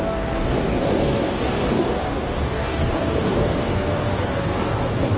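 Loud, steady rush of choppy sea water and a large ship's bow wave breaking, with wind and a low rumble underneath.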